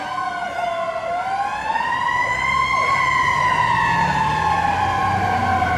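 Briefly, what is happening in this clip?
Fire truck siren sounding as the apparatus responds.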